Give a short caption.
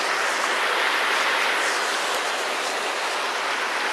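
Steady rushing of a shallow, rocky river's rapids over boulders, with wind buffeting the microphone through the first two thirds.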